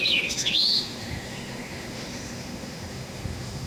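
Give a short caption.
Songbirds singing.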